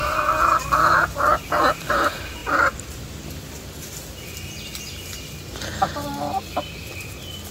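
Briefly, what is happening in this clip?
Hen clucking.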